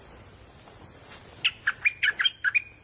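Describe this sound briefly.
Stripe-throated bulbul singing.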